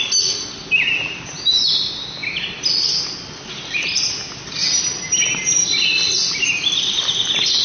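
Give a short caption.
Songbirds singing in the trees.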